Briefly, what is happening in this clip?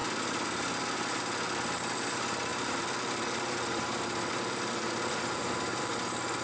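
Milling machine spindle running a large-diameter rotating cutter steadily through an aluminum plate, cutting an arc-shaped clearance; an even, unbroken machining noise.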